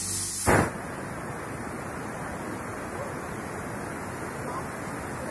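Pressure cooker on a gas stove venting steam through its weight valve ('whistle'): a sudden rush about half a second in, then a steady hiss of dry steam with no water spitting out.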